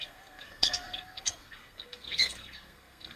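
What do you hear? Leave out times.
A flock of budgerigars chirping and chattering, a steady stream of short high chirps with a few brief whistled notes mixed in.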